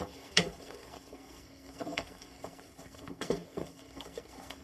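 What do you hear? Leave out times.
Wooden spoon stirring marshmallows in a stainless steel saucepan: soft irregular taps and scrapes of the spoon against the pan, over a faint steady hum.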